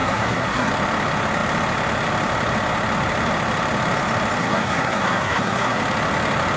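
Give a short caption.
Fire engine running close by.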